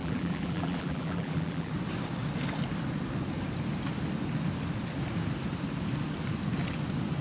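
Steady wind rumble on the microphone, mixed with water rushing past a small boat under way.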